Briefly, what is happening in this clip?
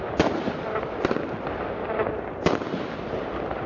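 Fireworks display.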